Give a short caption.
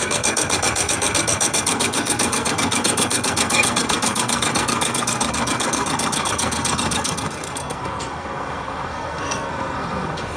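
Metal lathe running and machining a cast pump body for a hand-operated donkey water pump, a steady mechanical rhythmic pulsing with fine rapid ticking.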